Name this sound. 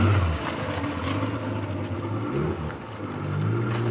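car engine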